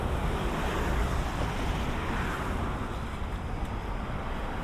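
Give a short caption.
Cars passing close by on the bridge road, each one's tyre noise swelling and fading.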